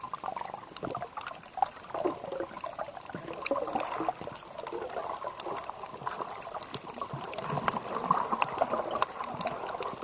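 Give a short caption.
Underwater sound from a camera resting on a shallow coral reef: a continuous wash of moving water and bubbling, dotted with many small crackling clicks.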